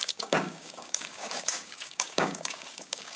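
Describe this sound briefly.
Water sloshing around pasta in a stainless steel strainer, with a few sharp metal clinks.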